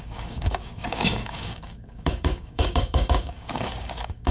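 Crushed cracker crumbs crunching and rustling as chicken is pressed and turned in them in a plastic tub, followed from about two seconds in by a quick run of sharp clicks and knocks of the utensil against the plastic container, with two more near the end.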